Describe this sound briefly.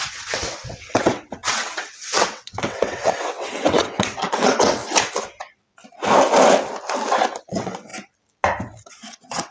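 Bubble wrap crinkling and a small cardboard box being handled and opened by hand: irregular rustles and clicks with short pauses.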